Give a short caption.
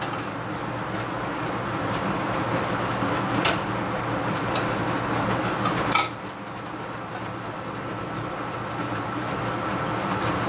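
Laminar flow hood's blower fan running with a steady hum and rush of air.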